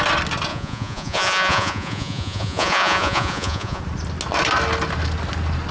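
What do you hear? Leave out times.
Hands washing balut duck eggs in a steel bowl of water: water splashing and sloshing in irregular bursts as the eggs are rubbed, with light knocks of egg against egg and bowl.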